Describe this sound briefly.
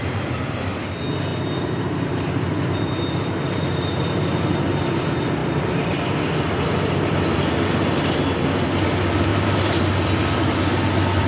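Long double-stack intermodal freight train rolling past.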